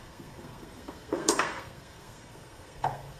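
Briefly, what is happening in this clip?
Scattered clicks, knocks and light clatter as laboratory equipment is handled and set down on a tabletop.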